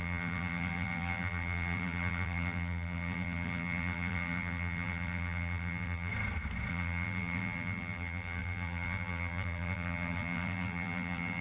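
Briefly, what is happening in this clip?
The engine of the vehicle carrying the camera drones steadily at a slow, even cruise.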